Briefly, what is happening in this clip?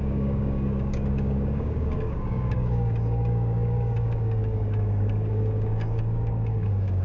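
Diesel engine of a snow-clearing vehicle running steadily at high revs.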